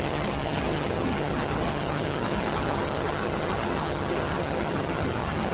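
Creek water rushing below a boardwalk in a narrow gorge: a steady, unbroken rush.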